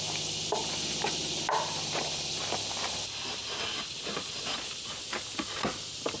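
Drawknife peeling bark off a wooden slab: scraping strokes broken by sharp cracks as the bark breaks away, the loudest a little under one and a half seconds in.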